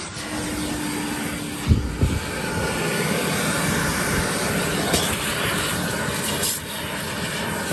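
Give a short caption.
1969 Electrolux Model 1205 vacuum cleaner running, sucking through its crevice tool over car carpet and seat trim: a steady rushing hiss of air that rises and falls as the nozzle moves, with scattered sharp clicks.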